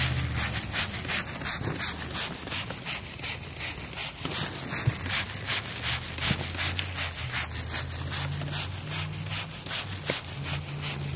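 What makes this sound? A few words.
spray bottle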